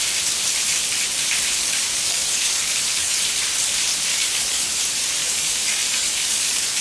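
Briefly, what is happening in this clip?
Heavy rain falling steadily: an even hiss with a fine patter of individual drops.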